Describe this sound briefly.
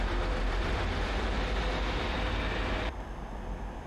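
Class 37 diesel locomotive's English Electric V12 engine running steadily.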